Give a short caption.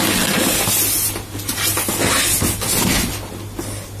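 Polystyrene foam packing being lifted out of a cardboard carton.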